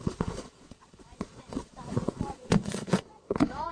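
Close-up scuffing and handling noise, with three sharp knocks in the second half, the last two the loudest. A short voiced sound comes just before the end.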